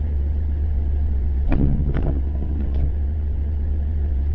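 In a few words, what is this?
car wipers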